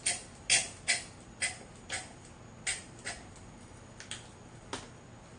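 Light, irregular clicks and taps as a stirring stick and paint bottle knock against a plastic cup while chartreuse acrylic paint is mixed with water, about ten knocks that thin out toward the end.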